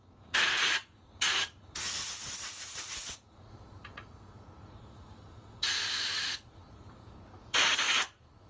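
Compressed-air blow gun firing about six short blasts of air into a carburetor, blowing out the freshly tapped idle-screw hole. The blasts are loud hisses; the longest lasts about a second and a half, and the last two come after a pause of a few seconds.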